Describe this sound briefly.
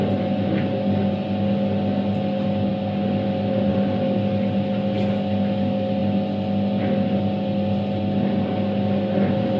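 Światowit M4 impeller washing machine running a wash: its EDA SED-110-4 motor hums steadily while the impeller churns water and clothes round in the tub, a constant swishing over the hum.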